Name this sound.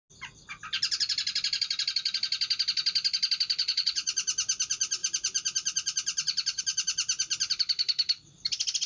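shrike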